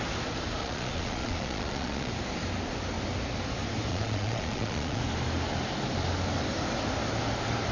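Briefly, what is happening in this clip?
Ride noise of a moving vehicle: a steady low rumble and hum that grows slightly louder.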